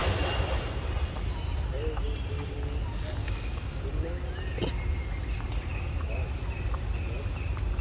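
Steady high-pitched drone of insects in the surrounding woodland, over a low rumble, with a few faint short calls and a brief louder sound near the end.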